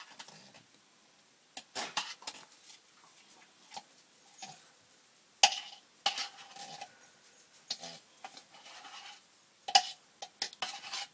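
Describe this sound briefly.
Irregular light clicks, taps and clinks with some rustling, coming in scattered single strokes and thicker clusters.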